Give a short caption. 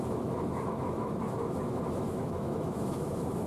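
Cab of a ČD class 121 electric locomotive running at speed: a steady rumble of wheels on the rails with a faint steady whine, and a few brief spells of higher hiss.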